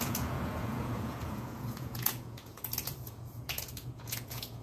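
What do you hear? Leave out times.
Foil snack-bar wrapper crinkled and torn open by hand: a run of sharp crackles and clicks.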